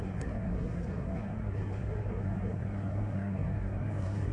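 A steady low machine hum, with a few faint taps of a spatula stirring in the pan.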